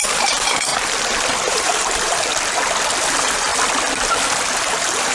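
Small creek trickling steadily, with a couple of sharp metal clicks about half a second and half a second in from the steel T-post puller's jaw catching on the T-post.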